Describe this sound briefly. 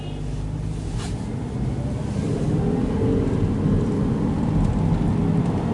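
Honda CR-V pulling away from a traffic light, heard from inside the cabin.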